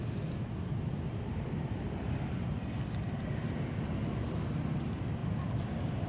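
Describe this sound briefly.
Steady low rumble of outdoor background noise.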